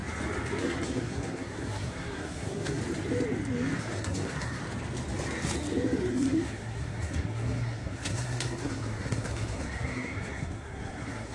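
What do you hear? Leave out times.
Pigeons cooing now and then, soft low calls, over a steady low hum.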